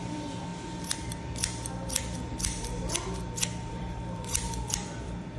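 Barber's hair-cutting shears snipping hair held on a comb: a run of crisp snips, about two a second from about a second in, then more spaced out.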